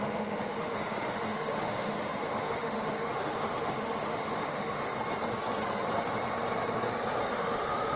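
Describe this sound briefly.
A few clicks and knocks.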